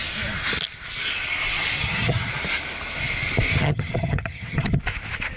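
A firefighter working a hose line in a smoke-filled house: a steady hiss, then a cluster of knocks and bumps from the gear and hose being handled in the second half.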